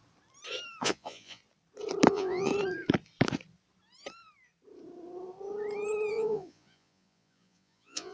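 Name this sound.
cat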